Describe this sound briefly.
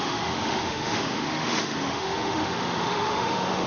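Small gasoline engine of lawn-care power equipment running steadily.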